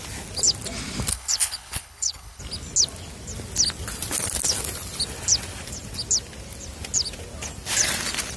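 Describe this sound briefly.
Crested lark nestlings begging in the nest: thin, high cheeps, each a short falling note, repeated again and again. A few low bumps and clicks from handling come in between.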